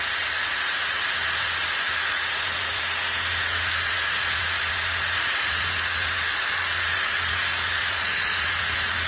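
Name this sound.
reciprocating saw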